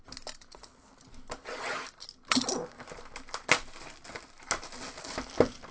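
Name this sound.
plastic wrap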